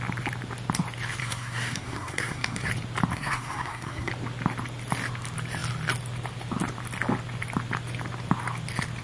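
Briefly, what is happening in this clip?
A Pomeranian licking and biting at a slice of watermelon held in a hand: faint, irregular small clicks of licking and chewing, over a steady low hum.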